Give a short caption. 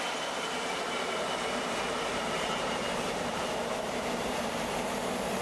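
Class 66 diesel locomotive and its container wagons passing on the rails: a steady low diesel hum and rolling rumble.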